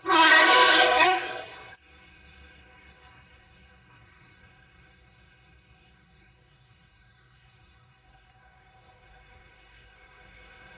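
Diesel railcar's horn sounding one loud blast of several notes at once, lasting about a second and a half and cut off abruptly. After it comes a quiet outdoor background with a faint low rumble.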